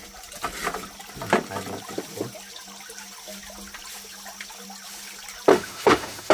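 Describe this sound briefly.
Water splashing and sloshing, as when hands work in a basin of water.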